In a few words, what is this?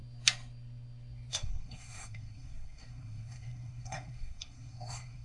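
thread wrapping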